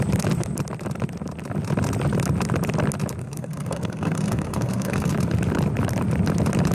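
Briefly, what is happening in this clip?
Riding noise picked up by a bicycle-mounted camera.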